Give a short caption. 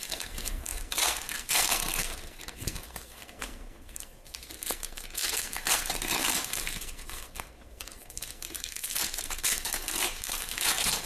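Foil wrappers of 2020 Panini Chronicles Draft Picks football card packs being crinkled and torn open by hand, in short crackling bursts one after another.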